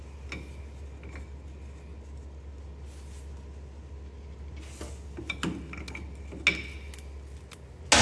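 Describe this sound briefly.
A steel wrench clicking and clanking on the hydraulic hose fittings of an excavator swing motor as a line is loosened, over a steady low hum.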